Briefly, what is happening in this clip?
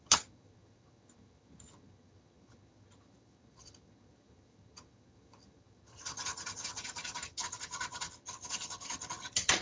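A quick run of sharp clicks and taps.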